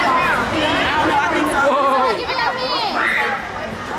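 Several young people talking over one another in lively chatter.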